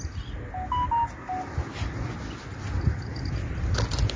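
Wind rumbling on the microphone, with a quick run of four or five short, clear whistle-like notes about a second in and a few faint clicks near the end.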